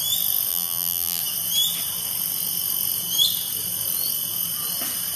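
A few short, high, upturned call notes of a crested goshawk, about one every one and a half seconds, the loudest a little past halfway, over a steady high insect drone.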